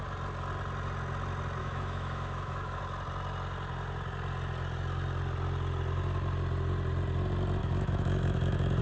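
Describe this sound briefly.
Honda CBR1000RR sportbike's inline-four engine idling steadily in neutral.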